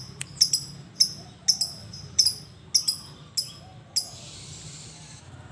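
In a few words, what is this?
lovebird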